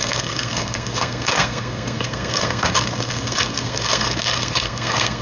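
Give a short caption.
Pocket-knife blade slitting the tape along the seam of a cardboard box: soft, scattered scrapes, crinkles and small clicks at irregular intervals.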